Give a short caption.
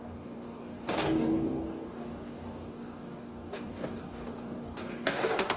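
Sheet-metal dryer parts being handled and set down: several separate short clanks and rattles of metal, over a steady machine hum.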